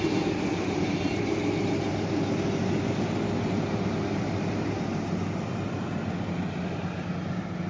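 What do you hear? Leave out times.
FMWorld rice combine harvester cutting paddy, its diesel engine and threshing machinery running steadily.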